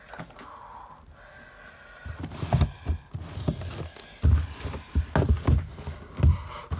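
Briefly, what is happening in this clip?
Plastic VHS cassettes clacking as they are handled and set down on a stack.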